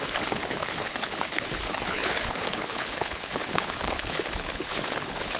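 Light rain pattering on an umbrella: a steady hiss dotted with many small, irregular drop ticks.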